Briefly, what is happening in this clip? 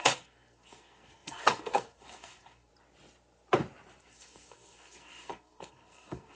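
Small objects being handled and set down on a desk: scattered clicks and knocks of things touching wood and hard surfaces.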